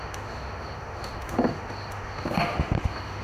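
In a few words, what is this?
electrical connector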